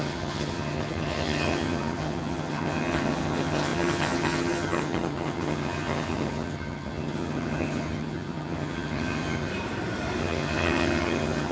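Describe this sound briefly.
Double-stack intermodal well cars rolling past, with steady ringing squeal tones from the wheels over the running noise.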